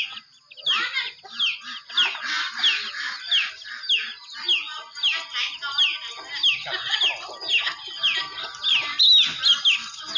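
Chickens calling: a steady stream of short, high calls, each falling in pitch, two or three a second.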